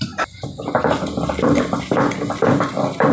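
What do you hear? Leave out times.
Vegetables frying in hot oil in an iron wok, a steady loud sizzle.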